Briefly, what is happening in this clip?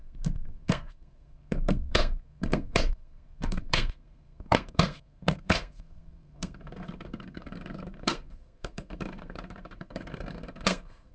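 Small neodymium magnetic balls clicking and clacking as they snap together and are pressed into strips and sheets by hand, an irregular rapid patter of sharp clicks.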